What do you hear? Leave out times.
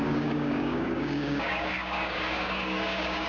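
Ford Mustang racing cars' V8 engines running at speed on a track.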